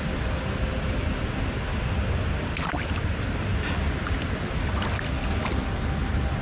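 Steady low rumble of outdoor background noise, broken by a few short sharp ticks and squeaks, the loudest about two and a half seconds in.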